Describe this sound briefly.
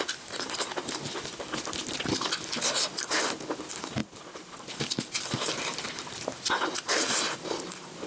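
Close-up mukbang eating sounds played at triple speed: wet chewing, lip smacking and a hand squishing curry-soaked rice and meat, a dense run of quick crackly clicks and squelches.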